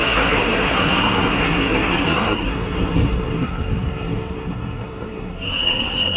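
Ajmer–Sealdah Special passenger train running over a steel truss bridge: a loud, steady rumble that drops about two and a half seconds in and then fades, with a high, steady squeal near the end.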